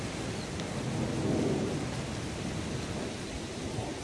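A low rumbling noise that swells about one and a half seconds in and then eases off.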